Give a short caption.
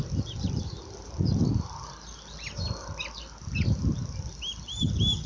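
Young poultry chicks peeping in many short, high chirps, with several dull low bumps and rustles scattered through.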